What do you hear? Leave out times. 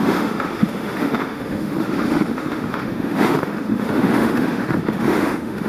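Skis scraping over groomed snow while skiing downhill.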